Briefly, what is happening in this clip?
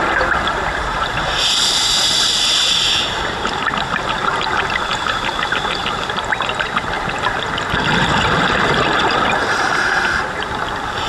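Scuba diver breathing through a regulator underwater.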